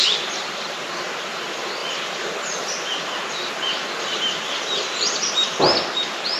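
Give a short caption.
Small birds chirping and calling over a steady outdoor hiss.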